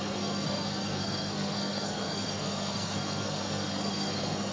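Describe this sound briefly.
Amica WA 14680 W front-loading washing machine spinning its drum.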